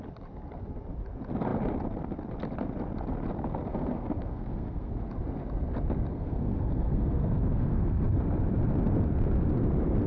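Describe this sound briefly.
Heavy wind rumble buffeting a handheld camera's microphone while riding an electric skateboard along a paved path.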